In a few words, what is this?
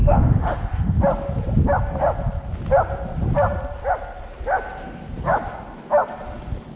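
dog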